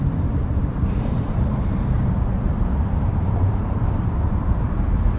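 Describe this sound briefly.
Downtown street traffic: a steady hum of cars and engines.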